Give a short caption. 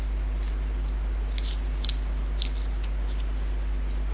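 Steady low electrical hum with a constant high-pitched whine.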